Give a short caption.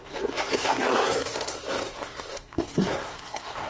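Hands handling a nylon laptop backpack: the fabric rustling and crinkling while zips, straps and fasteners are worked, with sharp clicks scattered throughout and a few longer rasps.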